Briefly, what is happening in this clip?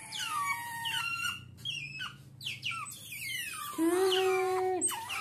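Pet otters squealing and whining in a run of short, high calls that fall in pitch.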